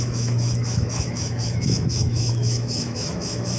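Insects singing in a fast, even, high-pitched pulse, about six or seven pulses a second, over a steady low hum, with a couple of soft knocks about a half and one and a half seconds in.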